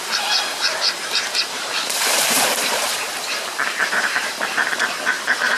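Pomeranian duck calling: a fast run of short quacks in the second half, with quieter, higher calls at the start and a single sharp click about one and a half seconds in.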